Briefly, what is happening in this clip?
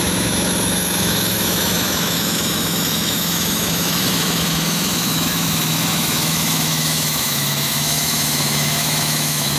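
Massey Ferguson 1155's Perkins V8 diesel running flat out under heavy load while pulling a weight-transfer sled. Its note sags slowly lower as the pull goes on.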